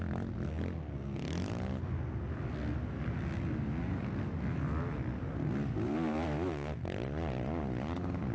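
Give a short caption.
Several off-road motorcycle engines running hard through deep sand, their pitch rising and falling again and again as the riders work the throttle.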